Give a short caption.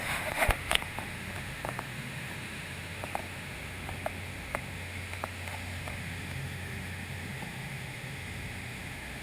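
Passenger boat under way: a steady low engine hum with the rush of the hull's wake through choppy water.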